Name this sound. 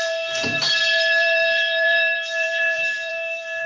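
singing bowl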